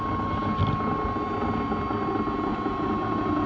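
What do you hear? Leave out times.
CNC router's stepper-driven axis moving at a steady rapid, giving a held whine.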